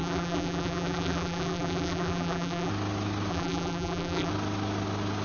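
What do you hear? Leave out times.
Multi-purpose chopper-shredder machine running steadily while shredding green plant material, a loud, even mechanical drone with a strong low hum.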